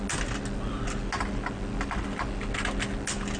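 Typing on a computer keyboard: about ten separate key clicks at an uneven pace as a word is typed, the loudest shortly after the start and near the end.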